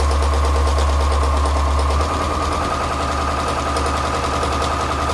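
Electric sewing machine stitching a quarter-inch seam through two cotton patches: the motor runs at a steady speed with a fast, even needle rattle and a low hum, which eases slightly about two seconds in.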